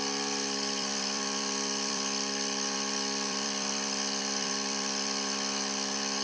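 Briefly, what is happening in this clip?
Thermal-barrier-coating test rig running: a steady mechanical hum with several held tones, under the hiss of cooling air and small gas burner flames heating the test specimens.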